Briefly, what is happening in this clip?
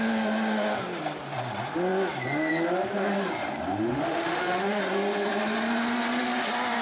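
Hatchback rally cars running flat out on a hill climb. First one engine holds a high, steady pitch after an upshift.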